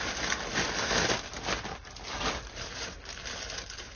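Plastic packaging bag crinkling and rustling in irregular bursts as it is opened and handled.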